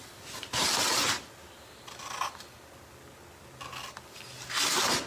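Two short, loud breaths close to the microphone, about four seconds apart, each a brief rush of air.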